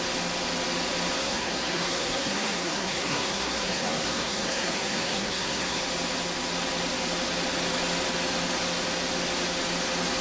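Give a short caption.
Cessna Citation X's tail-mounted APU running with its bleed air blowing into the cockpit: a steady rush of air with faint steady tones through it.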